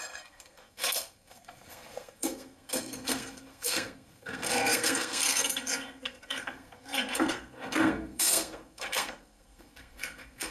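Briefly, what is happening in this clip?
Steel parts and tools being handled by hand: a string of separate clinks, taps and scrapes of metal on metal.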